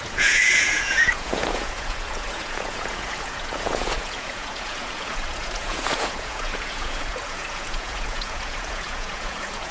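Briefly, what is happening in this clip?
Small stream flowing steadily.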